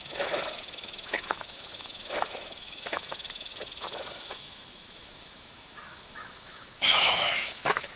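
Footsteps moving through grass with scattered light rustles, and a louder brushing rustle about six and a half seconds in, over a steady high insect chorus.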